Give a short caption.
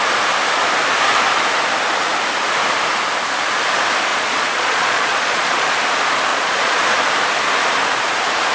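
Heavy rain falling in a steady, loud downpour onto roofs, with water pouring off the roof edges.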